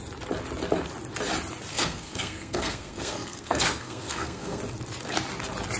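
A spatula stirring and folding thick, sticky bread halwa around a kadai, making soft, irregular scrapes and squelches.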